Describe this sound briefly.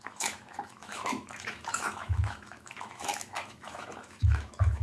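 Pit bull chewing raw duck head close to the microphone.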